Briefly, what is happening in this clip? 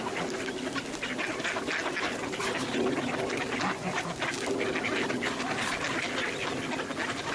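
A flock of mallard ducks quacking and chattering continuously as they feed.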